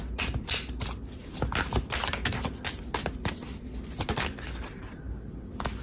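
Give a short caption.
A deck of tarot cards being shuffled from hand to hand, the cards snapping and clicking against each other in quick, irregular clicks.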